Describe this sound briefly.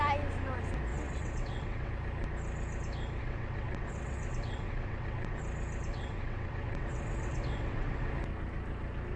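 A narrowboat's diesel engine running steadily at cruising speed, a low even drone whose pitch shifts slightly a few times.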